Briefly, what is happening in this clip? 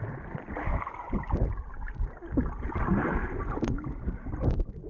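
Swimming-pool water heard through a submerged camera: muffled churning and knocking with irregular surges as swimmers move.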